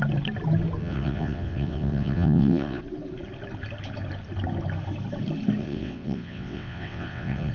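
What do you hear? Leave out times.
Underwater gurgling of scuba divers' exhaled bubbles from their regulators, heard through a waterproof camera housing, with louder bursts now and then.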